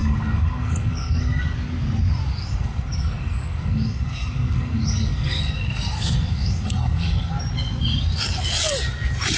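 Forest ambience: small birds chirping in short rising calls over a low steady rumble. About eight and a half seconds in, a burst of loud rustling and crackling clicks begins.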